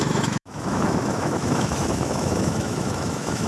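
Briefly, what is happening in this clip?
Motorcycle engine running steadily while riding, heard from on the bike itself.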